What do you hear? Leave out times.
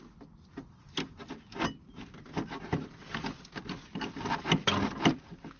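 Irregular knocks, clicks and scraping of hand tools and hard parts being handled and rummaged through.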